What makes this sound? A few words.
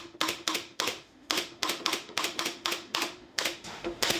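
nail gun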